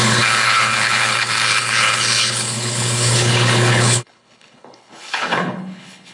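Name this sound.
power tool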